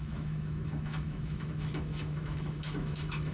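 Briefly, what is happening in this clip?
Scattered small clicks and taps of a hand screwdriver and plastic parts as a hood protector's screws are worked into the front edge of a truck hood, over a steady low hum.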